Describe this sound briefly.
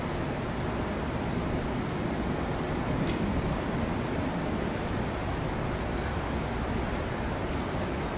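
Crickets trilling steadily in one high, unbroken tone over low background noise.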